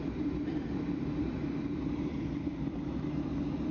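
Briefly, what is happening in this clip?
Steady cabin drone of a Boeing 737-800 taxiing, its CFM56-7B jet engines at low taxi thrust, heard from a window seat over the wing. The level holds even throughout, with no spool-up.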